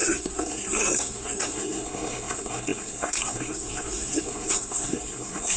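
Close-up mouth sounds of a man eating rice and curry by hand: chewing and wet lip smacks as irregular short clicks, with a longer noisy burst about half a second in.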